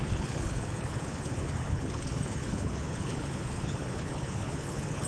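Steady low rumble of street traffic and vehicle engines heard from a moving vehicle on a city road, with auto-rickshaws and motorcycles passing close by.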